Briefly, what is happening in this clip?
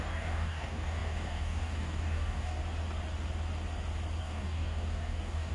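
An electric passenger train running past the platform.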